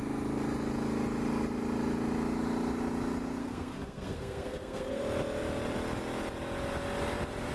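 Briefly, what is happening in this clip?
Honda Africa Twin motorcycle engine running at road speed, with wind rush.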